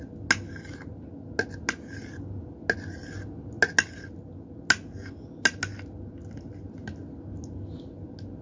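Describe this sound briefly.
Kitchen knife slicing gulaman (agar jelly) into thin strips on a plate.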